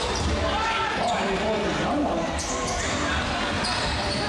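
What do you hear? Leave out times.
A basketball bouncing on a hardwood court during play, echoing in a large indoor hall, over a steady background of voices.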